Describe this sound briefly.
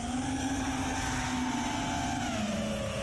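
Brushless motors and propellers of a 5-inch FPV racing quadcopter (iFlight Xing 2207 1800KV motors) whining as recorded by its onboard camera, the pitch drifting up and down with throttle.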